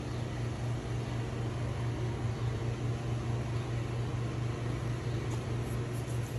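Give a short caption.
A steady low hum over a constant hiss, which starts suddenly a moment in.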